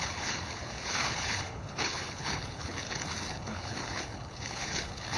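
Black plastic garbage bag rustling and crinkling in several bursts as it is gripped and pulled open, over a steady low rumble of wind on the microphone.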